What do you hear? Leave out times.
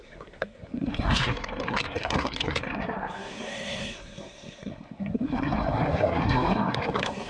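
Open-circuit scuba breathing underwater.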